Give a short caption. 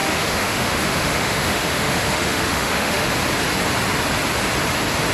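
Tall waterfall in heavy flow plunging down a rock face: a steady, unbroken rush of falling water.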